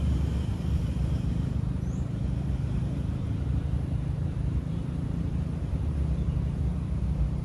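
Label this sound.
engine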